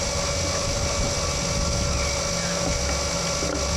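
Outdoor background of a steady low rumble with a constant faint hum and a few faint chirps, and a single sharp knock about three and a half seconds in.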